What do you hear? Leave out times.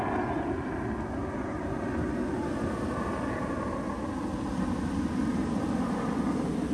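Aircraft passing overhead.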